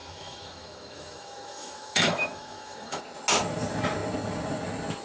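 Two sharp knocks of kitchen things being handled at the sink, about a second and a half apart, the second louder, with a small click between them.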